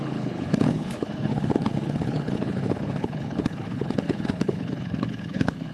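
Two-stroke trials motorcycle engine running at low revs, its pitch rising and falling as the throttle is worked. Scattered sharp clicks and knocks run through it.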